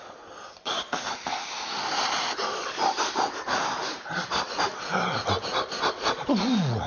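Two people blowing repeatedly on pieces of freshly baked cookie to cool them: a run of breathy puffs of air. Near the end come a couple of short, low, falling voiced sounds.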